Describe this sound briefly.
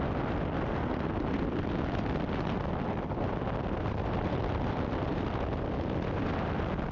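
Loud, continuous rush of freefall wind buffeting a skydiver's helmet-mounted camera microphone.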